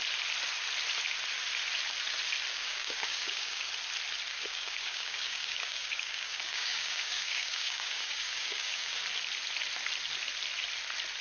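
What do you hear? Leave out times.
Raw chicken drumsticks frying in hot oil: a steady sizzle that starts suddenly as the first leg goes into the pan, with small crackles and pops throughout as more legs are laid in.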